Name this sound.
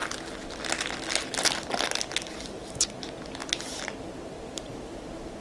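plastic bag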